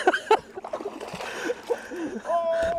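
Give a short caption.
Indistinct vocal sounds from a person: short exclamations.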